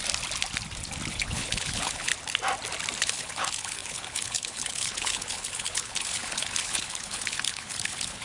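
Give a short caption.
Water from a rock fountain trickling and splashing steadily into a stone pool.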